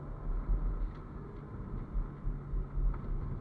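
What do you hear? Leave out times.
Toyota Celica GT-Four ST205's turbocharged 2.0-litre four-cylinder engine heard from inside the cabin on track, its revs rising and falling, over a low rumble of road noise.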